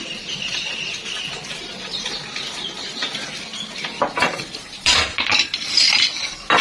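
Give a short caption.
Pipe wrench working on a length of steel water pipe and its fitting.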